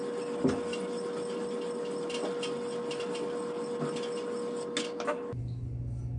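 Sweeping strokes of a Chosera 600 waterstone in a guided sharpener's arm across the edge of a fish cleaver: a soft, steady abrasive scraping, with a sharp click about half a second in and two lighter clicks near the end.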